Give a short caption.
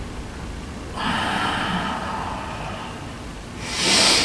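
A woman breathing audibly through the nose in time with slow single leg lifts.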